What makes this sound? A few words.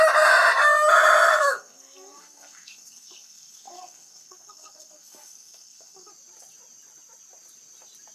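quail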